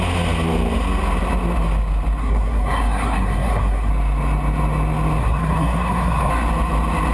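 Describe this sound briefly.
Open-cockpit race car's engine running hard on a lap, its pitch climbing under acceleration and falling or stepping at each gear change and slowing.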